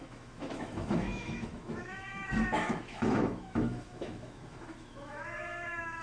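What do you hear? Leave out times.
A cat meowing: two drawn-out meows.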